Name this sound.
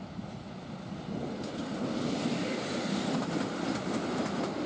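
train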